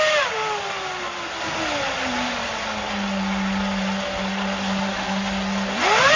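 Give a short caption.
3D-printed RC jetboat's electric motor and water-jet pump run while the boat is held still, with a whine that climbs in steps to full power, holds, drops back to a low pitch.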